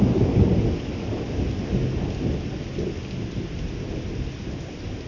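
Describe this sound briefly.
Rolling thunder.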